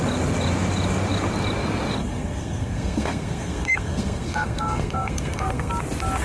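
A telephone's touch-tone keypad being dialled, faintly: a click, then a quick string of about nine short two-tone beeps.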